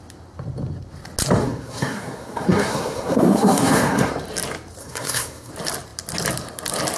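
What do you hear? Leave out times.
Parts of a Hardinge Sjogren collet chuck being handled during reassembly.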